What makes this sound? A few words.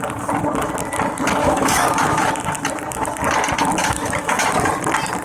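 shopping cart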